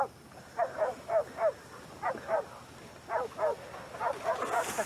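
Hunting bay dogs barking over and over in short barks, holding a wild hog at bay; the barks come faster near the end, with a rustle over them.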